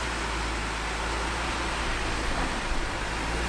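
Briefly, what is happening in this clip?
Jeep Gladiator's V6 engine running at low revs as the truck crawls over rock ledges, with occasional clicks and crunches of its big tyres on the rock.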